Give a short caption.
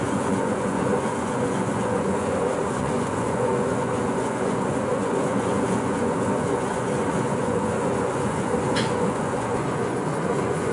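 Turntable stretch-wrap pallet wrapper running: a steady mechanical hum and rumble from the rotating turntable and the film carriage travelling up the mast.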